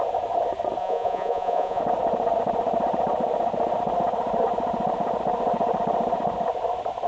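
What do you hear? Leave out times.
Steady rumble of small hard wheels, machine skates and a pallet jack, rolling a heavy CNC mill across a concrete floor, with scattered clicks and knocks.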